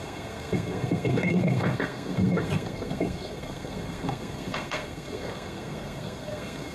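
Refrigerator compressor's steel shell being handled and tipped to drain its oil: a couple of seconds of metallic rattling and clinking with a brief ring, then two sharp clicks about four and a half seconds in.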